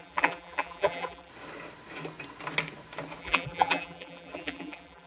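Light, irregular clicks and taps of an Allen key on the blade bolt of a DeWalt 20-volt cordless circular saw. The key is being worked to loosen the bolt while the spindle lock is held down.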